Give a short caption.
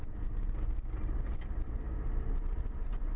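Vehicle driving along an unsealed dirt track, a steady low rumble of engine and tyres on gravel.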